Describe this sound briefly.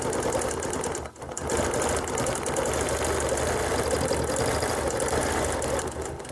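Bernina Q20 sit-down longarm quilting machine running steadily while free-motion quilting along the marked pattern.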